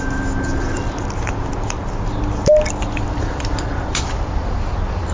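A cork being drawn from a wine bottle with a corkscrew: small clicks as the screw works, then the cork comes free with one sharp pop a little under three seconds in. A few light clicks of the bottle and corkscrew being handled follow.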